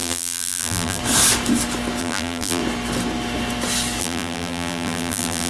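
Paper sheet rustling and hands rubbing over a plastic backrest plate, strongest in the first second and a half, then a few faint ticks.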